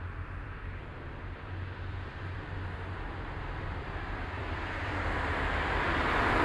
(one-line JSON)
{"title": "tandel, veianerstrooss, traffic", "date": "2011-09-17 19:39:00", "description": "At the through road of the village. The sound of the dense traffic, starting with a bus that comes from the nearby bus station.\nTandel, Veianerstrooss, Verkehr\nAn der Durchgangsstraße des Dorfes. Das Geräusch von dichtem Verkehr, es beginnt mit einem Bus, der aus dem nahe gelegenen Busbahnhof kommt.\nTandel, Veianerstrooss, trafic\nSur la route qui traverse le village. Le bruit d’un trafic intense ; cela commence par un bus en provenance de la gare routière située à proximité.", "latitude": "49.90", "longitude": "6.18", "altitude": "237", "timezone": "Europe/Luxembourg"}